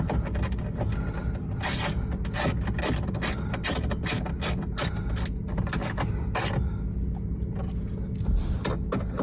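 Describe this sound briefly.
Hand ratchet clicking in quick runs as two 10 mm bolts are driven in, over a steady low hum.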